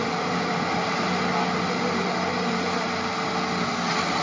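Diesel engines of two tractors, a Mahindra Arjun and a Sonalika, running steadily under load as they pull against each other in a tractor tug-of-war.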